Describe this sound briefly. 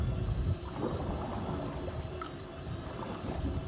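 Steady motor hum with wind buffeting and water sloshing against a boat's hull, with a few small knocks.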